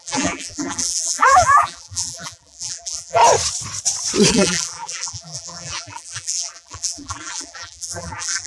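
Several dogs play-fighting: a high, wavering yelp about a second in and a couple of lower barks or growls around three and four seconds in, over the scuffle of paws in dry leaves.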